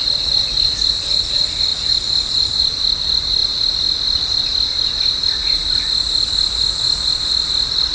台北市士林區溪山里 - Early in the morning
Frogs calling, Cicadas, Sony PCM D50 + Soundman OKM II
信義區, 台北市 (Taipei City), 中華民國, 23 June 2012, 05:35